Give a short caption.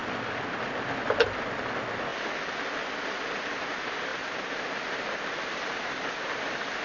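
Steady hiss of heavy rain on a small car's roof and body.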